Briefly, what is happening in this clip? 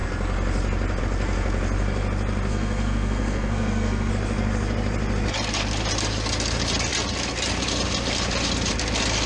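International Harvester 845 XL's four-cylinder diesel engine running steadily under load while towing a meadow harrow.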